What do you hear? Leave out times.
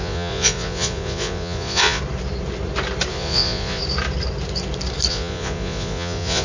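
Metal cat-collar tags jingling in short, scattered clinks as cats move about.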